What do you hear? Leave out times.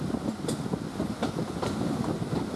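Train running along the line, heard from the cab: a steady rumble from the engine and the wheels on the track.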